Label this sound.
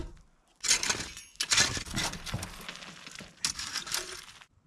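miter saw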